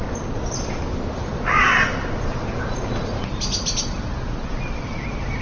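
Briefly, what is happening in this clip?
Crows cawing.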